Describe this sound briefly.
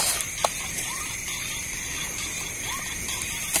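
A steady chorus of night insects trilling at two high pitches, with faint scattered crackles from the charcoal fire under the grilling fish. A few short voices come and go.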